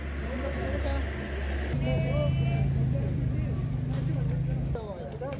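A vehicle engine running close by, its hum growing louder and higher about one and a half seconds in, holding for about three seconds, then dropping back, with people talking in the street over it.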